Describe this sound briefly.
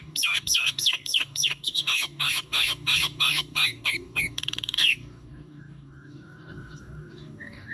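Common myna (jalak nias) singing hard, a loud chattering stream of rapid, sharp squawking and whistled notes in long runs, with short pauses between them.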